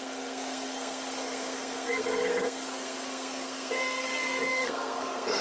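QIDI Q2 CoreXY 3D printer running with a steady hum, its stepper motors whining through short printhead moves: one about one and a half seconds in, a longer one of about a second at four seconds, and a brief higher chirp near the end.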